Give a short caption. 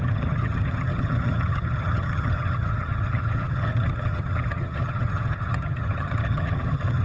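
Honda GX160 single-cylinder four-stroke engine of a racing kart running hard at speed, loud and close from on board the kart, with a steady, even drone that barely changes.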